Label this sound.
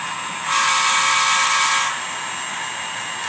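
model train horn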